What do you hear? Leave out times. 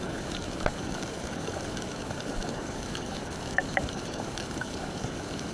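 Muffled underwater ambience heard through an underwater camera during a freedive: a steady low hiss broken by scattered sharp clicks and knocks.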